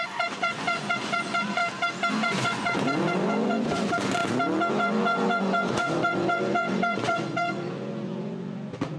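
A horn blowing in quick blasts, about three a second, over a Subaru Impreza rally car's turbocharged flat-four engine revving up and down through a hairpin, with a few sharp bangs from the car along the way. The horn blasts stop about seven and a half seconds in.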